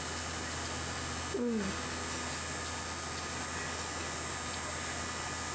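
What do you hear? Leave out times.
Electric fan running with a steady hum. A few brief clicks and about four short sounds falling in pitch break through it now and then.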